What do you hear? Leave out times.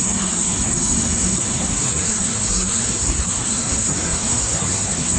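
A steady, high-pitched chorus of insects trilling without a break, over a low rumble.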